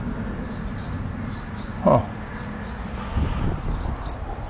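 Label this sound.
bird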